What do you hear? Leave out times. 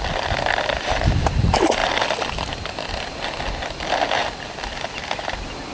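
Handling noise close to the microphone: soft rustling and irregular low knocks.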